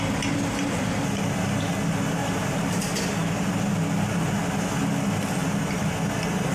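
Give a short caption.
Knife and fork cutting a batter-fried stuffed green chilli on a ceramic plate: scattered light clicks of the metal cutlery against the plate.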